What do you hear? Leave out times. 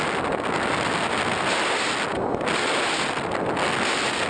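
Steady loud wind rush from airflow buffeting the GoPro's microphone on an FPV aircraft in flight.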